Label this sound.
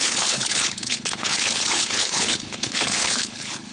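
aluminium foil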